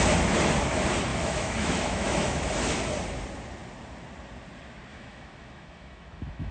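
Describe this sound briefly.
A train passing close by on the adjacent line.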